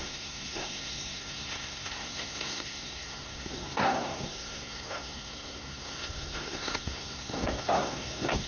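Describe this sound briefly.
Raw hamburger patties sizzling on a hot gas grill's grate, a steady hiss.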